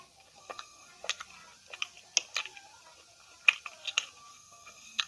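Close-miked chewing of aloo paratha: irregular wet mouth clicks and lip smacks, one louder click a little past the middle.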